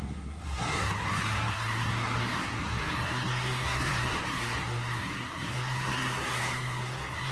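Monster truck engine running hard at high revs, a loud steady drone, after a sharp bang right at the start.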